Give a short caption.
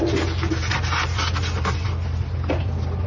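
A sheet of paper being handled and folded on a tabletop: scattered rustles and creasing.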